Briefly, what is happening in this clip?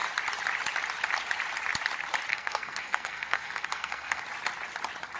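Audience and performers applauding.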